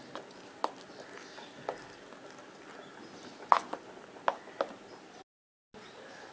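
Metal spoon knocking and scraping against a bowl while stirring a thick, coarse dal vada batter: irregular sharp clicks, the loudest about three and a half seconds in. The sound cuts out for half a second near six seconds.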